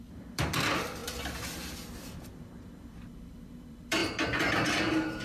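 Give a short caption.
Metal baking tray sliding in onto a wire oven rack with a scraping clatter.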